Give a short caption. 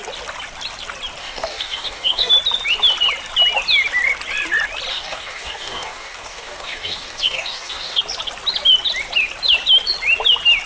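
Rapid, faint, high crackling chirps from inside a great tit nest box where eggs are hatching, coming in bursts over a steady hiss.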